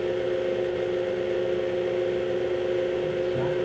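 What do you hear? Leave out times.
Electric tilt-head stand mixer running steadily, beating butter, sugar and eggs, its motor giving an even whine of two steady tones.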